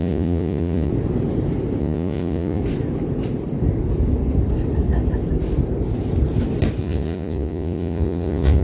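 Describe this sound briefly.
Steady low rumble of wind on the microphone.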